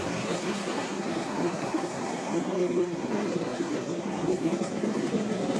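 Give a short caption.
ČD class 754 'brejlovec' diesel locomotive pulling a passenger train away from a station: its V12 diesel engine rising in pitch as it accelerates, growing steadily louder as it approaches and passes close by. In the last part the coaches roll past, their wheels clattering over the rail joints and points.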